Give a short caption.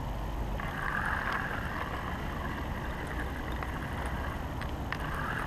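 Water lapping against a kayak hull.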